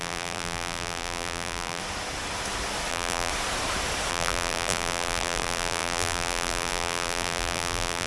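Mountain river rushing over rocks in a steady roar of water, growing louder about two and a half seconds in.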